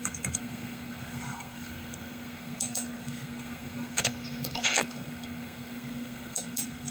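Computer keyboard keys and mouse buttons clicking as numbers are typed into spreadsheet cells: a dozen or so separate sharp clicks spread unevenly over several seconds, over a faint steady hum.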